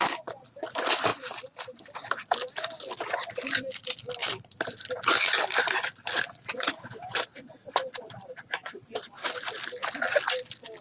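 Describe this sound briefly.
Plastic shrink-wrap and cardboard of sealed trading-card mini-boxes crinkling and tearing as they are opened by hand, in many irregular short crackles.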